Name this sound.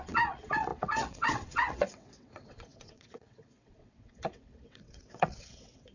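chicken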